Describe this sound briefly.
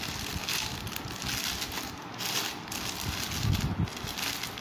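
Plastic courier mailer and clear plastic packing bag crinkling and rustling as they are opened and handled by hand.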